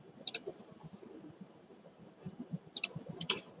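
Computer mouse clicks: one sharp click about half a second in, then a few more close together near the end. Otherwise near silence.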